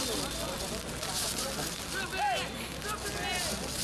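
People shouting and calling at a football match, scattered voices with one louder shout about two and a half seconds in, over a steady low background rumble.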